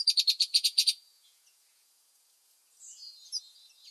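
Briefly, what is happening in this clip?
Wild songbirds singing and chirping, with several fast trilled phrases spread through, some ending in a falling note.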